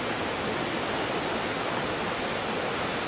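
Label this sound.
waterfall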